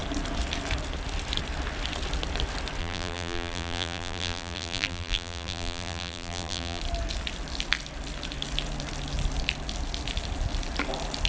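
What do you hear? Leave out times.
Freight train of open wagons rolling slowly away, its wheels clicking and ticking over the rail joints and switches.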